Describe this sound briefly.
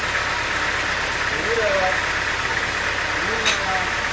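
Band sawmill machinery running steadily without cutting, a constant low hum, with several sharp knocks as a large teak log is shifted into place on the carriage. Voices talk over it in the first part.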